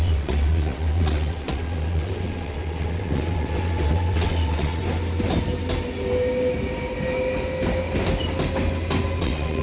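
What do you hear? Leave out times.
NS double-deck electric multiple unit (VIRM) pulling out and passing.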